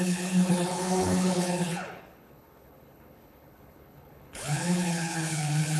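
Electric power sander's motor running steadily, switched off about two seconds in and winding down, then switched back on about two and a half seconds later, spinning up quickly to full speed.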